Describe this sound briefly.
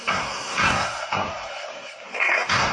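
Bricks being tapped down into a fresh mortar bed with a mason's trowel.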